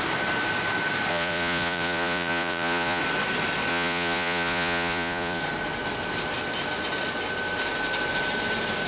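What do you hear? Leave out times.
Norfolk Southern freight train of boxcars and tank cars rolling past, its wheels running with a steady high-pitched squeal.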